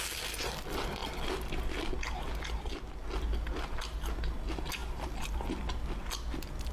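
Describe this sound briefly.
A person biting into and chewing fried glutinous rice cakes (youzhagao) close to a clip-on microphone, with many small clicks.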